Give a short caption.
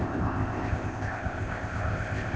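MTZ-50 tractor's four-cylinder diesel engine running steadily under load as it drives an RK-185 rotary mower through a lucerne crop.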